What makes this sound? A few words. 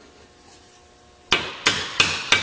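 hammer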